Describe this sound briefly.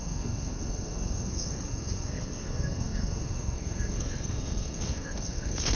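Rainforest ambience: a steady high-pitched drone.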